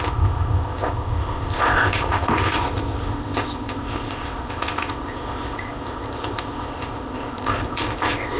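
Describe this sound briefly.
Clicks and clatter of a circuit board and its plastic wire connectors being handled and fitted back into a plastic ozone-generator housing.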